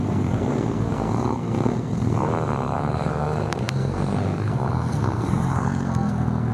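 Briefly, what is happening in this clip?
Several pit bike engines, small single-cylinder four-strokes, running hard and revving up and down as the bikes race around a dirt track, their pitch rising and falling as they pass.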